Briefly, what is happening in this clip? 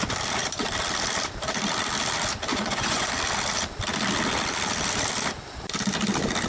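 Wood lathe running at about 400 rpm while a hand-held gouge cuts a segmented wooden blank that is still out of round, giving a steady fast rattling chatter.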